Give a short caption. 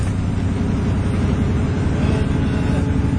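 Alexander Dennis Enviro400 MMC double-decker bus (E40D chassis) running along the road, heard from inside the passenger saloon: a steady low engine and road rumble with tyre noise. Faint whines rise in pitch as the bus picks up speed.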